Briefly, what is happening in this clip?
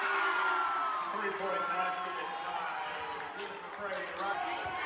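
A basketball being dribbled on a hardwood gym floor, under indistinct shouting and voices from players and spectators in the gym.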